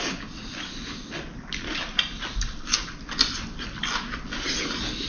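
Close-miked eating sounds: a person chewing food, with irregular small wet clicks and smacks.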